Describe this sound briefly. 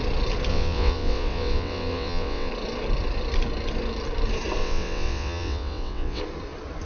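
Gravel bike being ridden.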